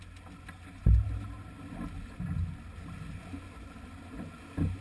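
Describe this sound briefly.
A sailing yacht heeled over and driving through choppy water: a steady rush of water along the hull and wind on the microphone, with several louder low gusts of buffeting.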